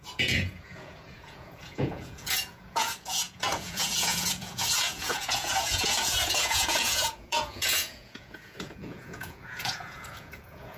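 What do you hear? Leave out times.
Stainless-steel kitchen vessels knocking and clinking while wheat-starch batter is poured from a steel bowl into a large steel pot and stirred with a wooden rod.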